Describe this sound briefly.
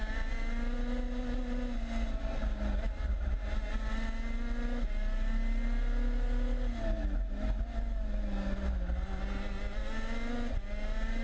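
TM 125 cc two-stroke KZ2 shifter kart engine at racing speed, heard from onboard.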